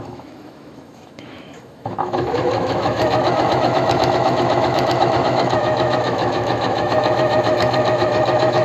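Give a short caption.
Domestic electric sewing machine understitching a jacket collar seam.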